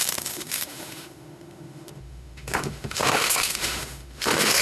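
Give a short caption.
Hands squeezing and kneading slime, pressing out trapped air in runs of sharp crackling pops and clicks.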